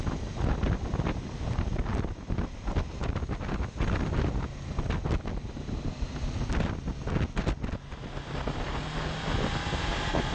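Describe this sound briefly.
Wind rushing over the microphone of a 2016 Honda CB500X motorcycle on the move, with the bike's parallel-twin engine underneath.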